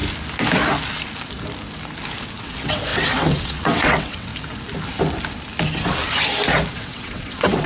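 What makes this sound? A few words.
stir-frying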